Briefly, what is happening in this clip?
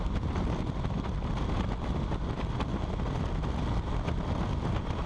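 Motorcycle riding at steady speed, heard mostly as heavy wind buffeting on the camera's microphone, with the engine running underneath.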